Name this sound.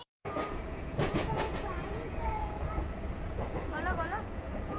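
train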